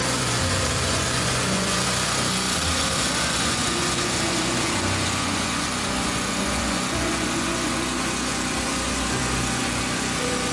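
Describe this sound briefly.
Portable petrol generator powering electrofishing gear, its engine running steadily with a low hum and a wash of noise that shifts in tone a few times.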